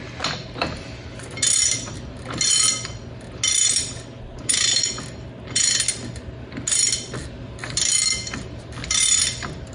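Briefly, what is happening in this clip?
Ratchet wrench tightening the inner bearing adjusting nut on a truck's front wheel hub, running it down tight to seat the hub seal. A few metal clinks come first.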